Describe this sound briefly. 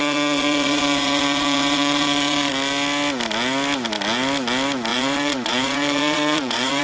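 PAW 40 model-aircraft diesel engine with a two-blade 12x5 propeller, flick-started on a break-in run.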